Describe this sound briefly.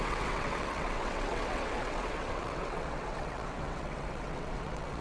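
City street traffic: a steady wash of vehicle noise with a low, steady engine hum underneath.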